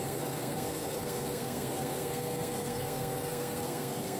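BOPP tape coating machine running: a steady mechanical hum with two steady whining tones held throughout.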